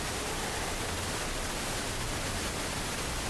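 Steady hiss of background noise from the recording microphone, with a low rumble underneath and no distinct sounds over it.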